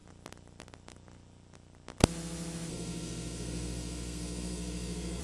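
Electrical mains hum with hiss on an old videotape recording. It switches on with a sharp click about two seconds in and cuts off abruptly near the end. Before it there is near silence with a few faint ticks.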